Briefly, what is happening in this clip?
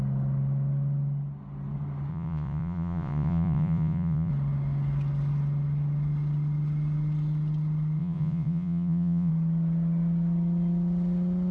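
Car engine heard from inside the cabin while driving on track.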